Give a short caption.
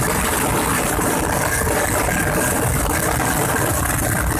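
Auto-rickshaw (tuk-tuk) engine running steadily and loudly on the move, with no break or change in pitch.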